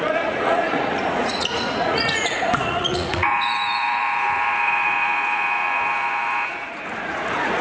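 Gym scoreboard buzzer sounding one steady, even blare for about three seconds, starting about three and a half seconds in: the horn marking the end of the half, with the clock at 0.0. Crowd noise from the stands runs underneath and before it.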